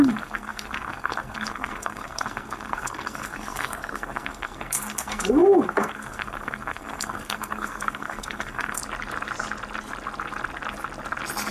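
Tuna kimchi stew bubbling steadily in a pot on a tabletop cooker, a constant crackly simmer. A person hums a short "mm" twice, once at the start and again, louder, about five and a half seconds in.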